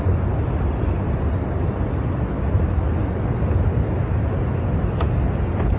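Wind rumbling on the microphone: a steady, low buffeting noise, with a couple of faint clicks near the end.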